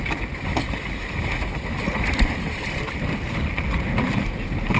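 Choppy open water sloshing against the hull of a boat and a sea kayak alongside it, over a low steady rumble.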